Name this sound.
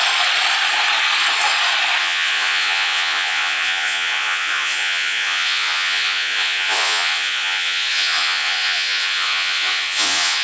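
frying food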